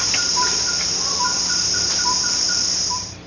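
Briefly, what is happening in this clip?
Forest ambience from a wild field recording.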